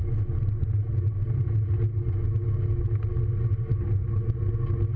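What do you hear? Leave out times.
Car engine and road noise heard from inside the cabin while driving on track: a loud, steady low drone held at an even pitch, with no revving.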